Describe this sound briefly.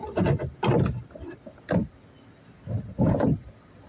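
Irregular rustling, scraping and knocking of a phone microphone being handled or rubbed against fabric, in uneven bursts with short sharp clicks between them.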